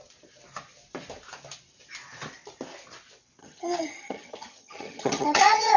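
A toddler's voice: a short "uh" about three and a half seconds in, then a louder, longer babbling call near the end, over scattered light taps and rustles.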